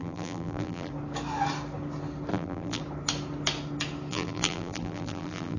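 Kitchen clatter: scattered light clicks and taps of dishes and utensils being handled, with a somewhat louder knock near the end, over a steady low hum.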